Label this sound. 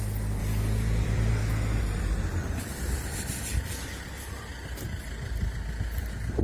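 vehicle engine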